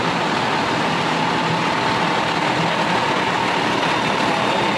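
Diesel engine of a fire engine pumper running as the truck rolls slowly past at parade pace, growing a little louder near the end.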